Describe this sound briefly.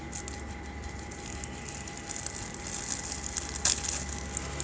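Plastic packaging crinkling and crackling as it is handled.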